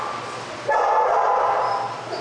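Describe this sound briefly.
Kennelled shelter dogs barking and yipping.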